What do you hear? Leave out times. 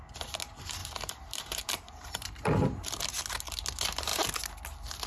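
Foil wrapper of a Panini Mosaic trading-card pack crinkling and crackling as it is handled and torn open.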